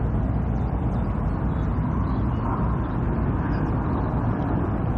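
Steady rushing noise of a fast-flowing flooded river, an even low rumble with a hiss above it that hardly changes.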